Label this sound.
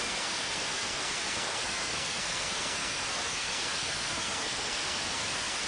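firecrackers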